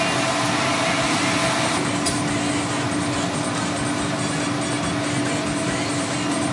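Steady rushing noise with a constant low hum from the burner and blower heating a glassblowing workshop's furnace, running continuously while molten glass is worked.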